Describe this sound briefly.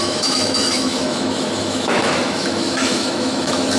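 Wire whisk and metal saucepan clinking against a stainless-steel bowl as hot cream is poured in and whisked for custard.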